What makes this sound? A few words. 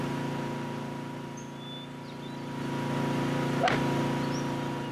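lawn mower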